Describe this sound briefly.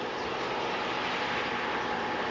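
Deutz-Fahr Power Liner Climber combine harvester running while it cuts grain.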